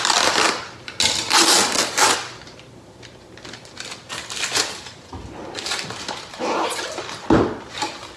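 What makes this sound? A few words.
packaging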